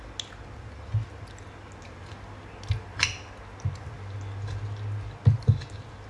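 A person chewing a mouthful of rice and smoked fish, with soft knocks and a brief scrape of a spoon and fork on a plate. Two knocks close together near the end are the loudest.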